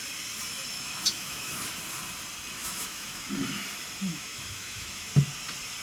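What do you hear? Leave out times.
Steady low hiss with scattered soft rustles and small knocks as bags and belongings are handled.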